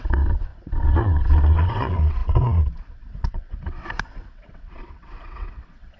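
Muffled underwater rushing and rumbling of water moving over a housed camera as a freediver swims, loudest for about two seconds near the start, followed by a few sharp clicks and a fainter wash of water noise.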